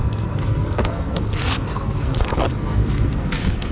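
Steady low outdoor rumble, with several short rustles and knocks from the camera being handled and picked up.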